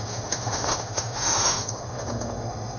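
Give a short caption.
Water boiling gently in a stainless steel stockpot with dried rice noodles just dropped in: a faint bubbling hiss with small pops over a steady low hum.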